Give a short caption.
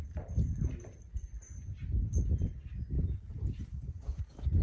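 Harnessed Belgian mules shifting and stamping their hooves on a dirt barn floor: a run of irregular dull thumps. Occasional short clinks come from the harness and trace chains.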